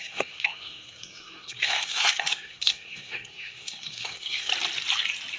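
Water splashing, trickling and dripping as a folding mesh net trap is pulled up out of a shallow stream, with water running off the netting. It is quieter at first, and the splashing starts about one and a half seconds in as the trap leaves the water.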